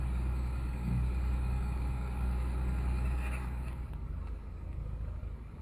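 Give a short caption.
Dive boat's engine running steadily while the boat is under way, a deep even drone.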